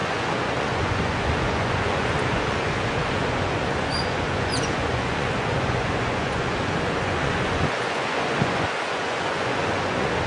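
Steady, even rushing noise with no pitch, with a brief high chirp about three and a half to four and a half seconds in.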